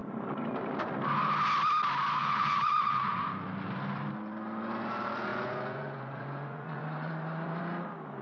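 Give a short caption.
Engine of an open military car revving up and down as it is driven hard.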